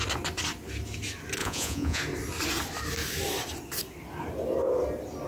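Sheets of a printed paper booklet rustling and crinkling as a hand turns the page over, a run of quick papery strokes that stops about four seconds in.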